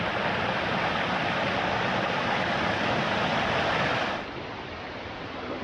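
Rushing water of a mountain brook, a steady hiss that cuts off suddenly about four and a half seconds in, leaving a quieter outdoor background.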